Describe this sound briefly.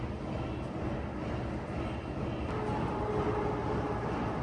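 Overhead crane running while it hoists a steel coil, a steady mechanical rumble and rattle.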